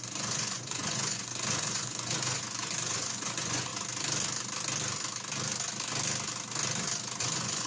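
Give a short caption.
Atlas horizontal milling machine running with a steady hum.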